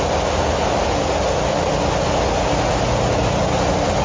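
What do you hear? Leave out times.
Rainstorm: rain falling steadily in an even, unbroken hiss, with a faint low hum beneath it.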